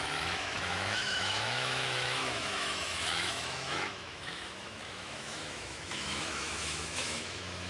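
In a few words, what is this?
off-road vehicles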